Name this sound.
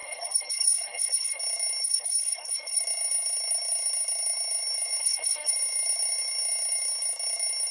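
alarm clock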